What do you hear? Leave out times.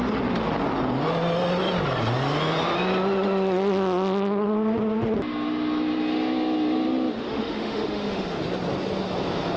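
Rally car engines revving hard on a gravel stage, pitch rising and falling through gear changes and lifts.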